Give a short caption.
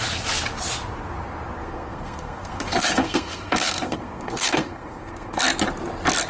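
Socket ratchet clicking in short, irregular strokes while loosening the rear shock absorber's top-mount bolts, with the other nut held by a wrench.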